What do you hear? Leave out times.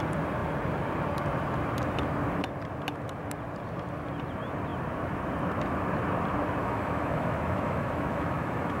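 Airliner jet engine noise.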